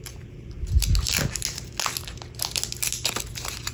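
Foil booster-pack wrapper crinkling and tearing as it is forced open with scissors and fingers: a string of sharp crackles, bunched about a second in and again from two to three seconds in.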